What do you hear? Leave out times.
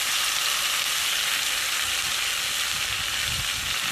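Taro stolons (kochur loti) and potato, wet with the water that salting drew out of them, tipped into hot mustard oil in a metal wok (kadai).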